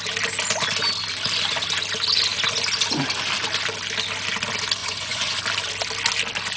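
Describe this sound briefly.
A small garden water feature running steadily: water spills over the lip of a three-lobed stone bowl and splashes and trickles into the pool of a half-barrel reservoir below.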